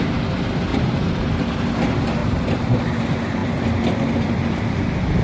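Steady rumble of quarry machinery, a stone-crushing plant and wheel loader at work, with a constant low hum and a few faint knocks.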